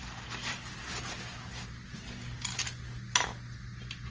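Handling noises at an outboard lower unit: a paper towel rustling as it wipes the propeller shaft and a few small clicks of a hand tool, the loudest a single sharp click a little past the middle, over a steady low hum.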